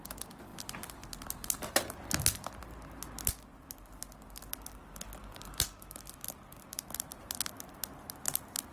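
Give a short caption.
Wood kindling fire crackling and popping, sharp irregular snaps over a low hiss of burning.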